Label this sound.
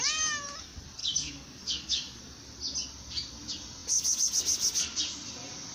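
cat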